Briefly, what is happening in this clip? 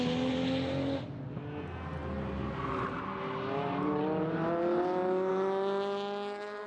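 Nissan Skyline GT-R R32 N1 Nismo's single-turbo RB26DETT straight-six revving hard, its pitch climbing and dropping back again and again through gear changes and throttle lifts as the car powerslides.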